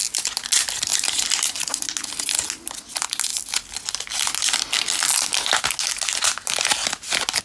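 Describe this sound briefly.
Foil wrapper of a Pokémon trading card booster pack crinkling and tearing as it is torn open by hand.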